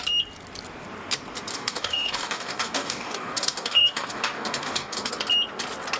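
Quarters being fed one by one into a self-serve car wash coin box, clinking into the slot, with a short high beep from the machine four times as coins register. Steady background noise runs underneath.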